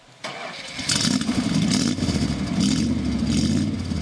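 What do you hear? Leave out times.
The 1975 Dodge B100 van's engine being started.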